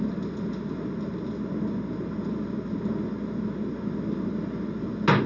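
A steady low background hum, then near the end a pair of craps dice thrown down the table lands with one sharp clack and a smaller click just after it.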